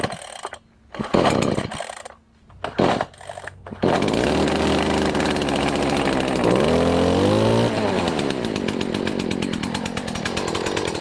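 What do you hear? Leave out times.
STIHL FS 56 brushcutter's two-stroke engine being pull-started on choke: about four quick rope pulls, and on the last one it catches. It runs fast, revs up and falls back to a steady idle.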